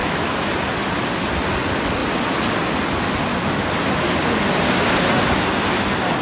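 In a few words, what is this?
ocean surf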